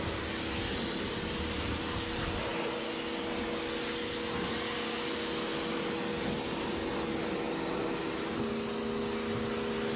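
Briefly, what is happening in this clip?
A motor-driven machine running steadily.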